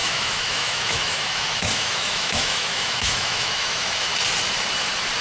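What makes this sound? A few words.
chopping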